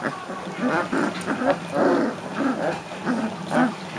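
Leonberger puppies calling over one another: many short, overlapping whines and grunts, about two a second.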